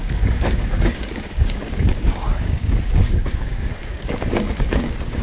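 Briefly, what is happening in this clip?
Steel hardtail mountain bike ridden fast down a rough dirt forest trail, heard from a body-mounted action camera: a constant low rumble of tyres and wind on the microphone, with frequent clicks and rattles from the chain and frame over roots and bumps.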